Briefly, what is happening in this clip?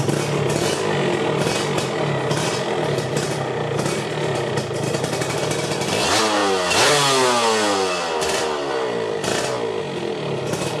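Suzuki Satria 120 RU's two-stroke single-cylinder engine idling through a Malaysian AHM (Ampang Hoong Motor) exhaust.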